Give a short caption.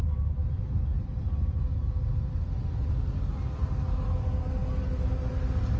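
Car engine running at low speed, a steady low rumble.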